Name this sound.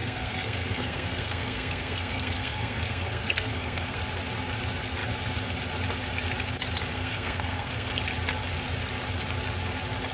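deep frying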